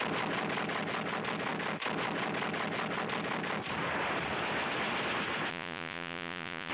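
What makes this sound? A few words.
anti-aircraft cannon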